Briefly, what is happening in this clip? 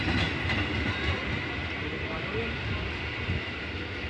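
Electric commuter multiple-unit train passing, its wheels clacking over rail joints with a steady rumble.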